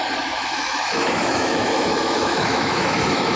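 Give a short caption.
Fire engine's diesel engine running close by.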